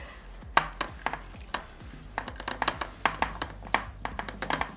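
Hands tossing oiled, seasoned chunks of potato, carrot, bell pepper and onion in a glass baking dish: irregular clacks and taps of the vegetable pieces against the glass and each other.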